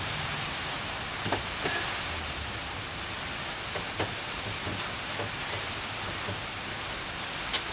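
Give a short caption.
Small metal clicks and clinks of a Honda XR500 carburetor and its parts being handled and taken apart on a metal workbench, over a steady hiss. The clicks are scattered.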